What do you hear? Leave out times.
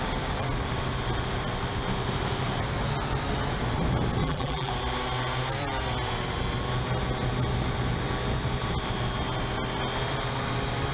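Syma X8-C quadcopter's motors and propellers whirring steadily, picked up by its onboard camera in flight.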